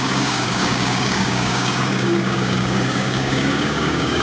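Off-road 4x4's engine running steadily at low speed, heard from inside the cab while driving along a wet, muddy track.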